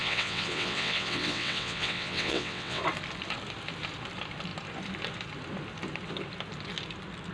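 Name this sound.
frying food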